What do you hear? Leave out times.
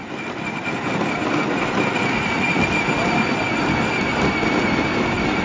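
Battery-powered John Deere Gator ride-on toy driving on asphalt: a steady electric motor and gearbox whine over the rumble of hard plastic wheels.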